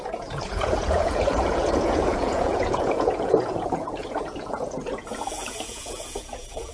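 Water noise: a steady rush with a low rumble underneath, easing off about halfway through.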